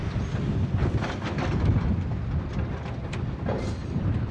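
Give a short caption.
Excavator-mounted hydraulic breaker hammering a concrete bridge deck: a fast, continuous rattle of chisel blows.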